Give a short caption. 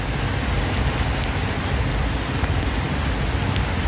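Steady heavy rain falling, with a low rumble underneath.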